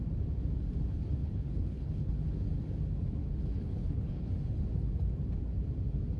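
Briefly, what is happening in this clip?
Four-wheel drive vehicle driving along a rough dirt track: a steady low rumble of engine and tyres.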